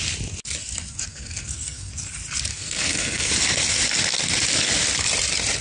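Dry fallen leaves crunching and rustling as they are stepped on and pushed aside. The sound builds about halfway through, is loudest a little later and eases near the end.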